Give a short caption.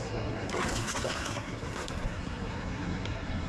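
Hooked largemouth bass splashing and thrashing at the pond surface as it is played in to the bank, in two bursts.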